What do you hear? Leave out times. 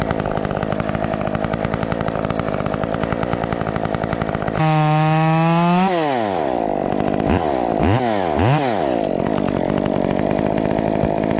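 Chainsaw running continuously as it cuts through a tree limb.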